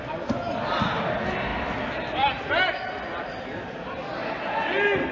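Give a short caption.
Dodgeballs thudding and bouncing on a hard gym floor several times, under players' shouts and calls in a large, echoing gym.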